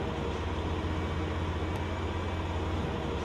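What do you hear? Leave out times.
Heavy engine of construction machinery running steadily at a night job site, a loud deep drone over a wash of mechanical noise.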